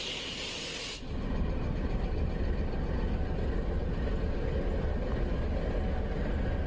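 Pakistan Railways GEU-20 (GE U20C) diesel-electric locomotive standing at the platform with its engine idling: a loud hiss cuts off suddenly about one and a half seconds in, leaving a steady deep engine rumble.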